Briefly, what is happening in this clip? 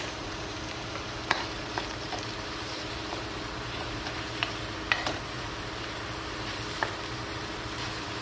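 Wooden spatula stirring chicken in simmering adobo sauce in an aluminium wok: a steady sizzling hiss with a low hum under it, and scattered sharp clicks of the spatula knocking the metal pan, about a dozen in all.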